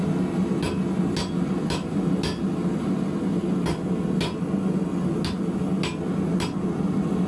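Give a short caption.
Hand hammer striking red-hot steel on an anvil in irregular blows, sometimes in quick runs. Under the blows a gas forge burner runs steadily.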